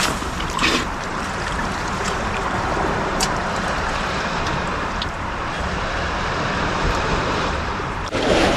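Steady wind on the microphone with the wash of the sea, broken by a few faint clicks; the noise grows louder near the end.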